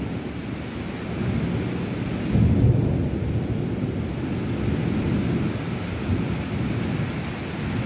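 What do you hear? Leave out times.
Heavy rain pouring steadily, under a low rumble that swells and fades several times.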